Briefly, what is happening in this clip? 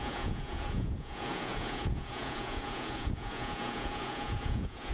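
Oxy-fuel torch flame burning against a steel rod.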